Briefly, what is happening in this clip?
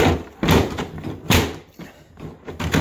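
Hard plastic Ryobi LINK modular tool boxes being handled, knocked and pressed together in attempts to lock a small box onto the stack.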